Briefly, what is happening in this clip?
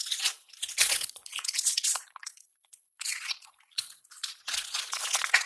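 Foam-bead slime being squeezed and stretched by hand close to a microphone, giving dense crunchy crackling.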